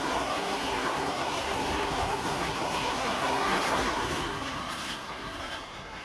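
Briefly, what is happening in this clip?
ЭП2Д electric multiple unit passing at speed.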